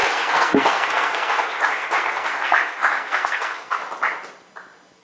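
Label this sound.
applause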